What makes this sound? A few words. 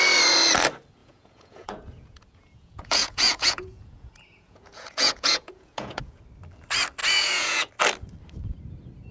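cordless drill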